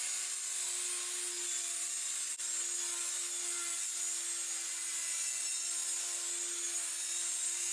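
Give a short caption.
Bosch handheld marble saw (a small circular saw built for tile and stone, here fitted to cut plywood) running at full speed with a steady high whine.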